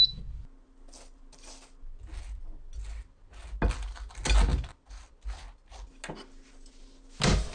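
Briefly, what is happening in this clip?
Objects being handled: scattered clicks and knocks, two longer stretches of rustling, and one sharp knock.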